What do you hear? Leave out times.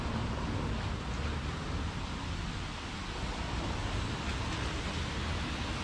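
Steady city street traffic noise: a continuous wash of passing cars with a heavy low rumble and no single event standing out.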